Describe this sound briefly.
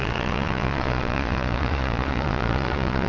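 Vintage farm tractors driving past one after another, their engines running steadily.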